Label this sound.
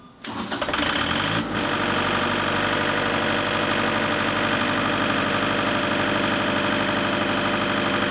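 diesel engine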